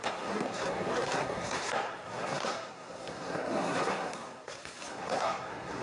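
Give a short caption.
Skateboard wheels rolling over wooden ramps and floor, with several sharp clacks of the board hitting the surface.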